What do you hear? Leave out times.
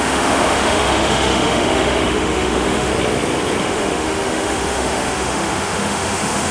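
Tour buses and cars passing close by on a winding road, their engines and tyres swelling and fading as each goes past.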